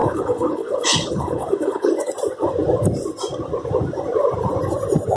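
A white pastel crayon rubbed back and forth over pastel-covered paper, a continuous scratchy scraping, with a short sharper scratch about a second in.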